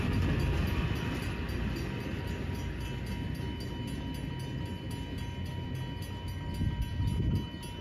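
Kawasaki M8 electric multiple-unit train rolling past and pulling away: a low rumble of wheels and running gear, loudest as the last car passes and fading as the train recedes.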